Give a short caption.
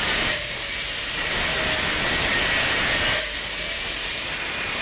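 Handheld angle grinder with an abrasive cut-off disc cutting through a steel saw blade: a loud grinding screech over the motor's thin steady whine.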